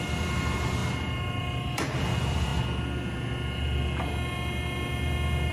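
Hydraulic power unit of a cylinder repair bench running, its pump and motor giving a steady hum with a whine of several fixed tones. A sharp click comes about one and a half seconds in, and the whine changes about three and a half seconds in as the valve levers are worked.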